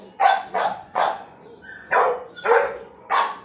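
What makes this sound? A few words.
dog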